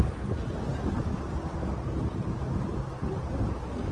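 Wind buffeting the microphone on a moving pontoon boat: an uneven low rumble over the rush of the boat through the water.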